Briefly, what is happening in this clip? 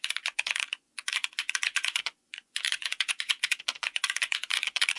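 Fast continuous typing on a mechanical keyboard with Kailh Super Speed Silver linear switches, ABS double-shot Cherry-profile keycaps, an FR4 plate and an aluminium case: dense keystroke clatter with brief pauses.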